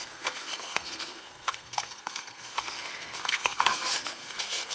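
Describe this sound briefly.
Hands rubbing and handling a cardstock box with freshly glued patterned paper on it.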